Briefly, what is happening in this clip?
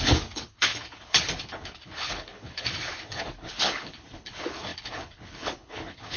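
A vinyl shower curtain being worked out of the rail of a motorhome's shower door frame and bunched up by hand: irregular rustles and scrapes of plastic, with sharp knocks against the frame.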